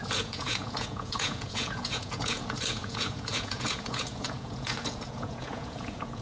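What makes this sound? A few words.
pepper mill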